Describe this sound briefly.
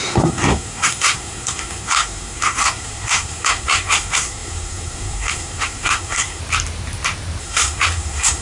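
A 4x4 puzzle cube being turned by hand, its layers clicking one turn at a time in faint, separate clicks at an uneven pace while it is scrambled, with a few soft rustles of hands on the cube.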